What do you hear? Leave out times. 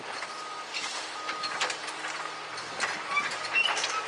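Komatsu PC200 excavator's steel crawler tracks clanking and knocking as it travels along the top of the rail gondolas, with its diesel engine running steadily underneath.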